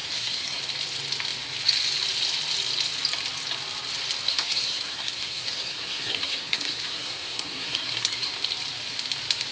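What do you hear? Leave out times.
Wontons and a chicken drumstick deep-frying in a pan of hot oil: a steady sizzle with frequent small crackles and pops.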